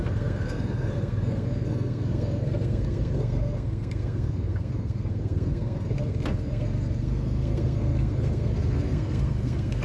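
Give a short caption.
Steady low rumble of riding a motorcycle on a rough dirt road: engine running and wind buffeting the microphone.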